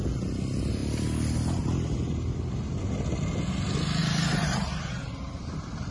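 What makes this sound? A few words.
motorcycle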